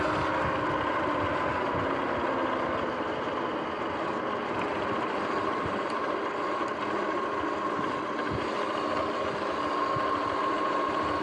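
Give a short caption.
Sur-Ron X electric dirt bike running at speed.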